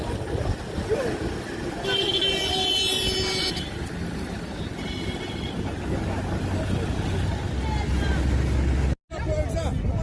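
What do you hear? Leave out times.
Outdoor street noise: vehicle engines running with voices in the background.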